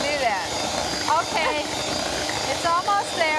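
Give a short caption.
Electric hand mixer running steadily, its beaters whipping thick cake batter in a glass bowl, with short bursts of women's voices and laughter over it.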